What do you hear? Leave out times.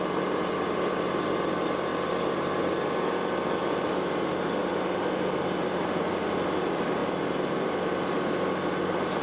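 Motorboat engine running steadily.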